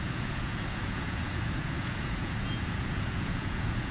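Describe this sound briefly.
Steady rushing noise of floodwater flowing through a street, with wind rumbling on a phone's microphone.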